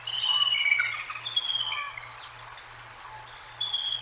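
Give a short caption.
Bald eagle calling.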